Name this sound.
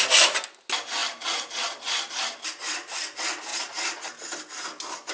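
hand saw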